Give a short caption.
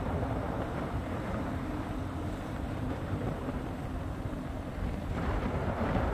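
Car driving through city streets: steady engine hum and road noise.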